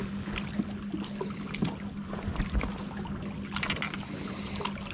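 Steady low hum of a bass boat's electric trolling motor holding position by a dock. Scattered light clicks and water lapping at the hull come over it.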